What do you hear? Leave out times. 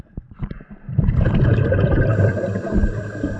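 Scuba diver breathing through a regulator underwater.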